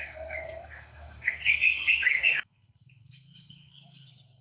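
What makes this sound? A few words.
frying food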